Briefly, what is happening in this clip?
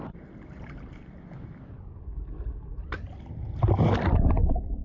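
A person plunging into a lake from a cliff: a sharp splash.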